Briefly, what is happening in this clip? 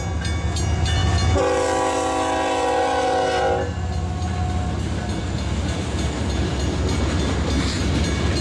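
A diesel freight locomotive's multi-note air horn sounds two blasts.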